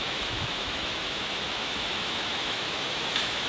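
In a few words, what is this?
ambient noise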